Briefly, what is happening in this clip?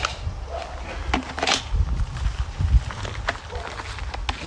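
A few sharp clicks and knocks.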